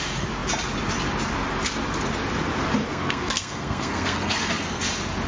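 Garbage truck's engine running steadily at a standstill, with a few sharp metallic clanks and knocks as it is loaded from metal street bins.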